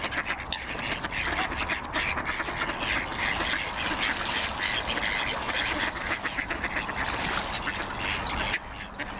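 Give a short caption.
A flock of mallard ducks quacking on the water, many calls overlapping without a break.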